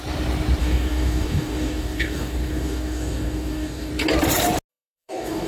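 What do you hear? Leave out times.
Erixx diesel railcar pulling away from the level crossing: a low rumble of engine and wheels that slowly fades.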